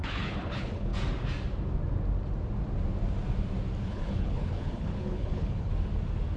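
Steady low rumble of running machinery, with three short hissing bursts about half a second in.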